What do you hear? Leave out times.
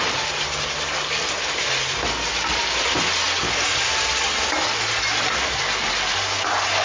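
Pieces of goat meat sizzling steadily in hot oil in a non-stick pan as they brown, while a spatula stirs through them, giving scattered sharp clicks and scrapes against the pan.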